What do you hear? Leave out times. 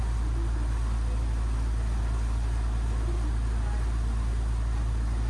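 Sightseeing boat's engine running, a loud, steady, deep drone that does not change.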